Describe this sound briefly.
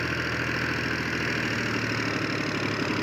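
New Holland Al-Ghazi tractor's diesel engine running steadily under load while driving a rotavator through dry soil, growing gradually louder as the tractor comes close.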